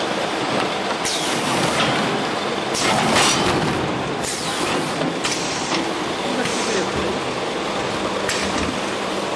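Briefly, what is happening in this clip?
Automatic case-packing line running, with a steady machine hum and rolling conveyor noise as cartons of 5-litre oil jugs move through it. The run is broken several times by louder, brief rushes of noise from the machinery.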